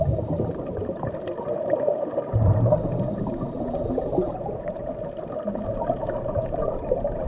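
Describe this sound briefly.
Underwater ambience recorded with the camera: a steady wash of water noise with irregular low bubbling and gurgling swells.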